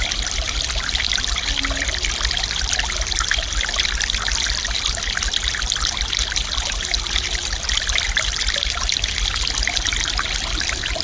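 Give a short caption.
Stream water pouring over a low ledge in a thin sheet: a steady splashing rush with a low rumble underneath.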